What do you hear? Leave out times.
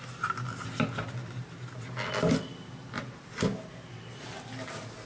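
Handling noise as wires are pushed into an MDF speaker enclosure and a woofer is set into its cutout: rubbing and rustling with several sharp knocks.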